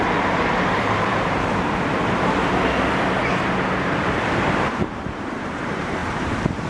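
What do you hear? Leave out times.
A vehicle engine running, with wind noise on the microphone.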